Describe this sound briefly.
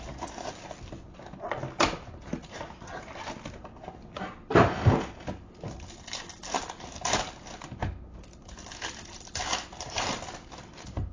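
Foil wrappers of 2019 Bowman Chrome trading card packs being torn open and crinkled by hand, in irregular bursts of tearing and rustling.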